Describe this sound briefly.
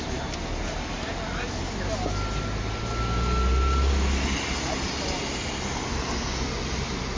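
City street traffic at a busy intersection: cars running and passing close by.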